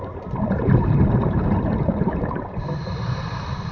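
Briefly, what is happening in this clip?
Scuba regulator breathing underwater, six breaths: each starts with a short hiss of inhalation through the demand valve.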